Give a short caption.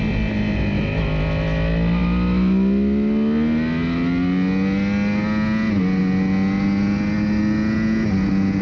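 Yamaha YZF-R1 inline-four engine heard from on board at track speed, with wind rushing past. It revs up hard through the gears, its pitch dropping sharply at each upshift.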